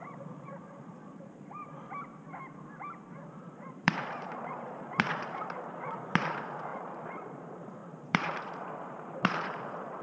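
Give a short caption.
Hunting hounds yelping in the distance on a chase.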